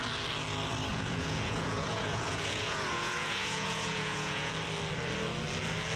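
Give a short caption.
Mud-racing truck engines revving hard at high throttle, their pitch repeatedly climbing and dropping as they power through the mud track.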